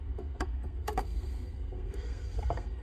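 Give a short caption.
Scattered light clicks and taps as a small screwdriver works the screw terminals of a low-voltage cutoff board and the wires are handled, over a steady low rumble.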